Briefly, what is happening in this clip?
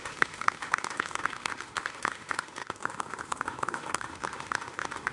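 Audience applause.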